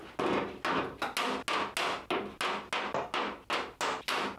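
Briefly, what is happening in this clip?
Paint tubes and small bottles set down one after another on a metal tabletop.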